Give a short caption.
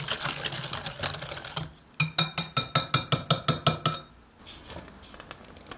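Wire whisk beating a runny butter-and-sugar mixture in a glass bowl.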